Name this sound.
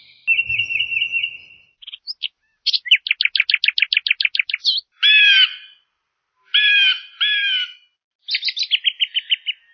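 bird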